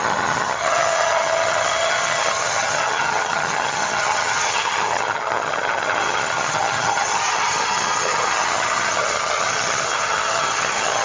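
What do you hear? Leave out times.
A power saw rips a long timber slab lengthwise with a steady sawing noise.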